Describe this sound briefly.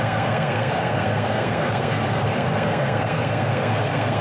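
Steady mechanical hum and hiss from a running appliance, with faint scattered taps and scrapes of a knife cutting through soft espasol in a plastic container.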